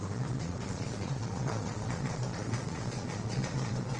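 Steady low hum of classroom room noise, with faint scattered clicks and rustles over it.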